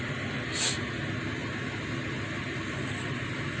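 Steady low hum and hiss inside a car cabin, typical of an idling engine and blower, with a brief hiss about a second in.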